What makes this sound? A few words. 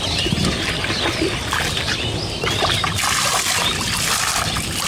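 water splash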